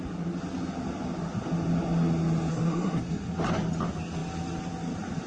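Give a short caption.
Radio-controlled scale model CAT 336 hydraulic excavator working: its electric pump runs with a steady drone that swells and eases as the arm digs and lifts. A few scrapes and knocks of the bucket in dirt and stones.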